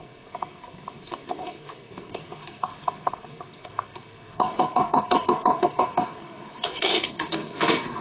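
A plastic knife stirring a solution in a glass jar and ticking against the glass: faint light taps at first, then, about four seconds in, a quick run of louder taps at about eight a second, and a few more clicks after it. A soft rustle comes in near the end.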